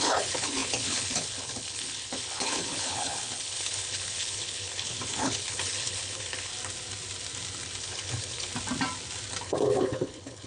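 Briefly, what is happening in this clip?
Metal spatula stirring and scraping cauliflower and papaya curry around a sizzling steel karai.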